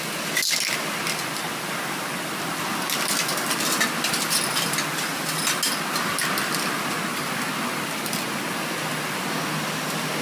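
Spray-paint artwork being worked by hand: one brief hissing burst about half a second in, the loudest sound, then scattered light clicks and scratches of tools and paper on the painting, over steady background noise.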